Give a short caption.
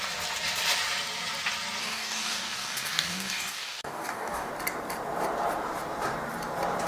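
Screwdriver backing screws out of a car windscreen wiper motor's gearbox cover: small metal clicks and scrapes of the bit in the screw heads.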